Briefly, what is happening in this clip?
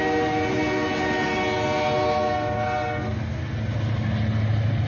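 Diesel freight locomotive air horn sounding the grade-crossing signal of two long blasts, a short one and a final long one, getting louder as the train approaches.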